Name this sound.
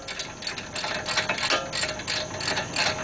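ratchet wrench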